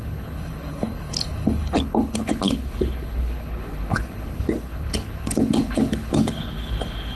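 Elmer's clear glue being squeezed out of its plastic squeeze bottle into a plastic tub: a string of irregular short pops and sputters as the thick glue and air push through the nozzle.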